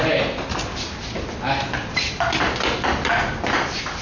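Table-tennis ball being hit back and forth, a run of quick, sharp, irregular clicks, with faint voices under it.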